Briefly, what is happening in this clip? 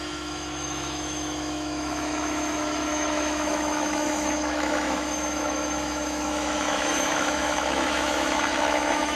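Radio-controlled model helicopter in flight overhead: a steady rotor and drivetrain whine made of several layered tones.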